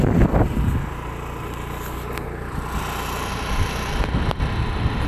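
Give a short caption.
Motor vehicle travelling along a road.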